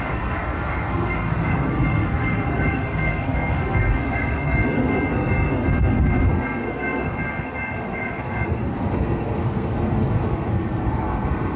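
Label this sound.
crossing bell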